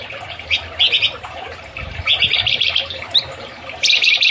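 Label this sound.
songbird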